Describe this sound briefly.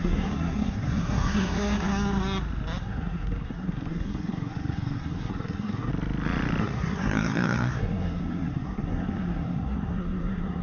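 Motocross bikes running on the track: a steady engine drone, with engines revving up and down and bikes passing closer a few times.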